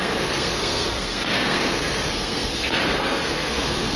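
Electro-hydraulic forging hammer striking red-hot steel, three sharp blows about a second and a half apart over a steady noise.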